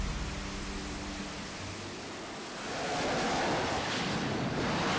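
AV-8B Harrier jump jet's engine running: a steady rushing jet noise with a faint hum beneath it, growing louder about three seconds in.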